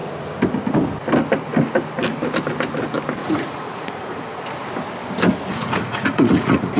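Plastic center console panels being handled and pressed into place: scattered light clicks and knocks, the sharpest about five and a half seconds in.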